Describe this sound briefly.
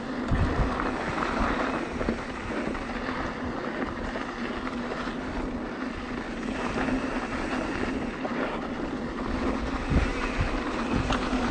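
Wind buffeting a GoPro's microphone while a 2016 Ibis Mojo HD3 mountain bike rolls down dirt singletrack, its tyres running over the trail with a steady hum and occasional sharp knocks and rattles over bumps.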